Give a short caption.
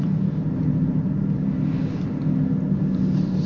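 Cabin sound of a Kia EV6 electric car pulling away at low speed: a steady low road rumble.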